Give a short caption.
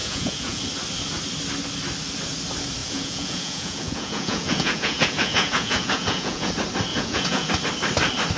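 Steam-hauled passenger train running, heard from a carriage window.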